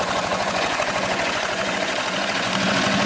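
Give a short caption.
Alfa Z333 zigzag sewing machine stitching through four-ply car-seat vinyl: a sharp click as it starts.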